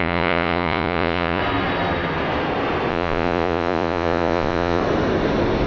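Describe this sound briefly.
Boeing KC-135 Stratotanker's four CFM56 turbofan engines at take-off power as the jet rolls, lifts off and climbs out overhead.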